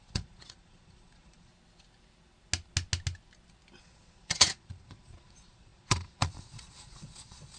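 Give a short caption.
Sharp clicks and knocks from stamping with a MISTI stamp positioning tool and an ink pad.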